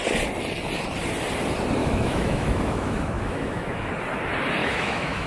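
Surf breaking on a sandy beach: a sudden rush of noise as a wave breaks, swelling again as the water washes up the shore, then fading near the end.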